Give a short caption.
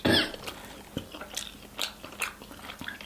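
Close-miked eating sounds: biting and chewing sauce-dipped rotisserie chicken, with lip smacks.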